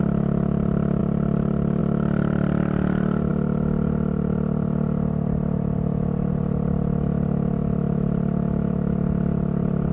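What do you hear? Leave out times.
Yamaha SR400's single-cylinder four-stroke engine running at a steady cruise, its exhaust note coming through a Goods tapered-cone slip-on muffler. The engine pitch holds steady.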